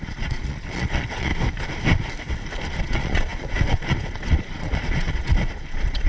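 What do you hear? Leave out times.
Mountain bike riding on a dirt trail, heard through a GoPro's microphone: wind buffeting the mic, with the bike rattling and thumping irregularly over the rough ground.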